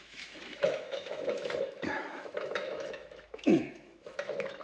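Radiator coolant running from the drain valve into a container in a steady stream, with a few knocks of the container being handled.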